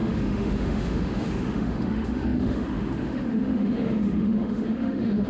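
Hong Kong double-decker tram running along its street tracks, heard on board from the upper deck as a steady low rumble.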